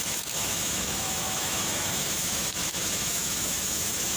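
Steady din of industrial sewing machines running on a garment factory floor, among them a Juki single-needle lockstitch machine stitching fabric.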